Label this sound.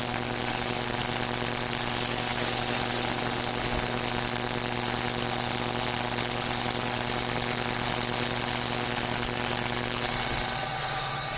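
lathe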